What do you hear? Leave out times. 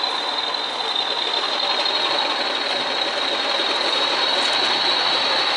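Class 40 diesel locomotive running with its characteristic high turbocharger whistle, a steady tone over the engine and wheel noise.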